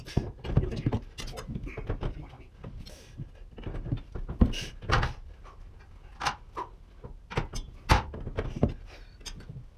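Garage door torsion spring being wound with two steel mud-mixer paddles used as winding bars: the bars knock and clank in the winding cone as they are set in, turned and swapped, a series of sharp knocks at irregular intervals.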